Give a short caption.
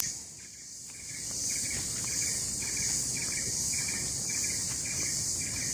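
Loud daytime insect chorus: a shrill, pulsing high buzz.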